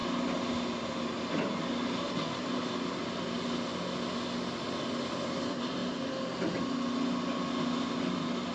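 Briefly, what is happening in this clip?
Hyundai excavator's diesel engine running under load, its note swelling and easing as the boom and bucket move. A few knocks and scrapes of the bucket in gravel.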